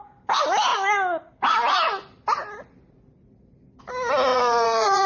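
French bulldog puppy howling and yowling: several short, wavering calls in quick succession, a pause, then one longer call that falls in pitch at the end.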